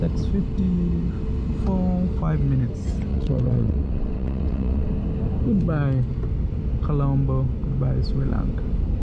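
Airliner cabin noise on the ground as the plane taxis: a steady low rumble with a faint steady hum under it. People's voices talk over it, mostly about one and a half and five and a half seconds in.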